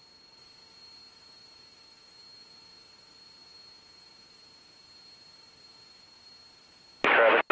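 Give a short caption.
Aircraft headset radio and intercom feed between transmissions: a faint steady hiss with a thin high electrical whine, and no engine heard.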